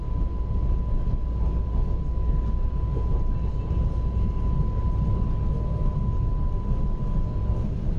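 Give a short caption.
TTC subway train running, heard on board: a steady low rumble with a constant high whine throughout.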